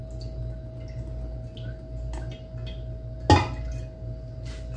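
Olive oil poured from a bottle into an empty aluminium pressure cooker pot: a faint trickle and dripping over a steady hum, with one sharp knock a little past halfway through.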